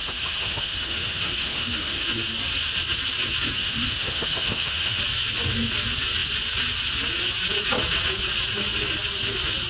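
A steady, high-pitched drone of insects.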